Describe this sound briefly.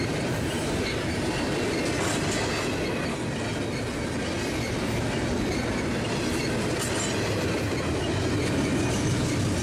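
Double-stack intermodal freight train's container well cars rolling past close by: a steady rumble of steel wheels on rail with clickety-clack over the rail joints and a light wheel squeal.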